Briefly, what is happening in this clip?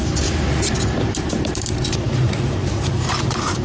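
Sandpaper rubbed back and forth along a thin bamboo rod.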